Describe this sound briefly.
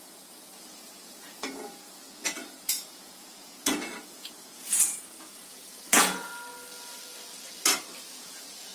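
Steel kitchen utensils knocking and clinking.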